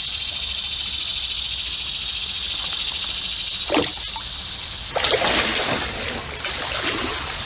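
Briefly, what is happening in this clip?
Creek water trickling and rippling.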